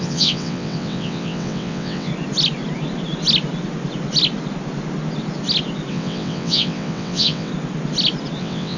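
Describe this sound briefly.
Birdsong.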